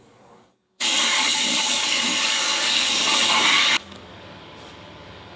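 Compressed-air blow gun hissing loudly for about three seconds, blowing pull strings through the inside of a motorcycle handlebar. It starts abruptly about half a second in and cuts off suddenly.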